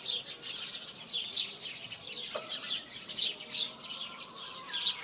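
Small birds chirping busily: many quick, high, downward-sweeping chirps overlapping one another.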